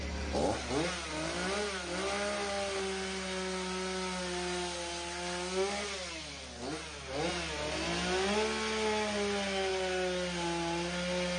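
Two-stroke chainsaw revved up about half a second in and cutting into a wood carving block, its engine pitch sagging and recovering as the bar bites. It eases off and revs again around five and a half to seven and a half seconds in, then drops back toward idle near the end.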